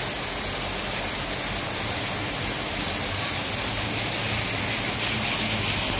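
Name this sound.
rain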